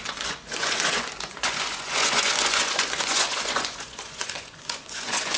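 Plastic freezer bag of frozen Brussels sprouts and chestnuts crinkling and rustling as it is handled and squeezed to shake sprouts out.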